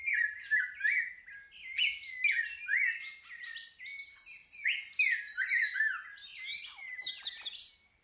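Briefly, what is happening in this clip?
Several Brazilian wild songbirds singing over one another in a dense chorus of fast chirps, whistles and trills.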